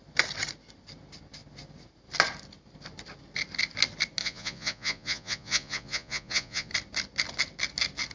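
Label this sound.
scraping tool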